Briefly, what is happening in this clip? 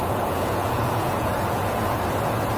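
Loud, steady rush of engine and airflow noise inside a KC-135 Stratotanker's boom operator pod in flight.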